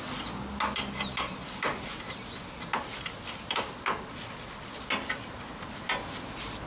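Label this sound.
hand tool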